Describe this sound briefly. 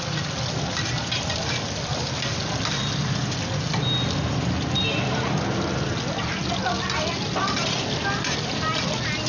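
Cubes of taro flour cake (bột chiên) and eggs sizzling in hot oil in a wide black pan. A metal spatula scrapes and turns them.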